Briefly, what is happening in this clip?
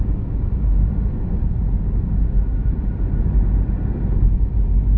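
Steady low rumble of a car at motorway speed heard from inside the cabin: tyre roar on concrete pavement together with engine and wind noise, with a faint steady whine above it.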